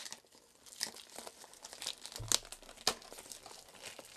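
Funko Mystery Mini blind-box packaging being torn open and crinkled by hand: a string of short, sharp crinkles and rips, the sharpest just after the start and again about two and a half and three seconds in.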